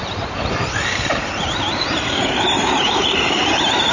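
A radio-controlled off-road truck drives on a gravel and dirt track. Its motor gives a high whine that wavers up and down with the throttle, over the rush of the tyres on the gravel, and it grows louder in the last second and a half. A brief sharp sound comes a little over a second in.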